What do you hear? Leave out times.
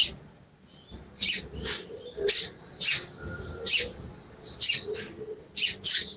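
Male olive-backed sunbird calling.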